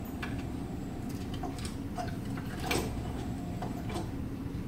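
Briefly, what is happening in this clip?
Irregular small clicks and taps of hands handling parts and wiring inside the open housing of a medical resuscitator.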